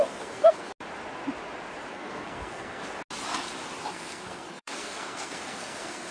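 Puppies give two short, high yelps less than half a second in, over a steady rushing background noise that briefly drops out three times.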